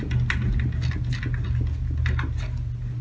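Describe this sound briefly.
Hand screwdriver driving a small machine screw into a metal mounting bracket: irregular small clicks and scrapes as the screw turns, over a steady low hum.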